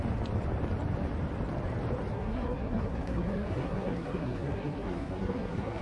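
Steady, even rumble of street traffic with no single event standing out.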